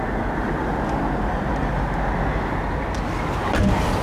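A BMW 3 Series car door shut with a single sharp thump near the end, over a steady low rumble.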